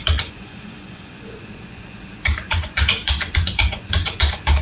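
Keystrokes on a computer keyboard as a phone number is typed in: a few strokes at the start, then a quick run of about a dozen strokes in the second half.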